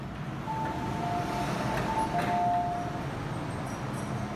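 Metro Cammell M-Train of Hong Kong's MTR running in the tunnel, heard from inside the car as a steady rumble of wheels on rail. About a second in, two faint steady high tones sound together for about two seconds.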